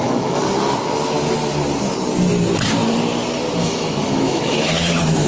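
Speedway bikes' single-cylinder methanol engines racing round the track, their pitch rising and falling as the riders throttle on and off through the bends; the sound swells about two seconds in and is loudest about two-thirds of the way through, as bikes pass nearest.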